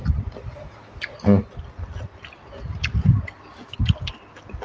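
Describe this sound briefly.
Close-up wet chewing and lip-smacking of a mouthful of rice noodles in thick curry sauce, with many sharp mouth clicks.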